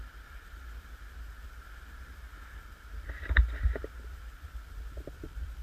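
Low, uneven rumble of wind buffeting the camera microphone. Nearly three and a half seconds in comes a short cluster of knocks, the loudest a single sharp crack, with two faint taps about a second and a half later.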